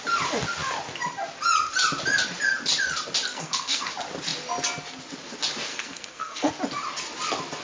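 Four-week-old puppies crying as they play: many short high-pitched squeaks and yips, several sliding down in pitch, scattered throughout.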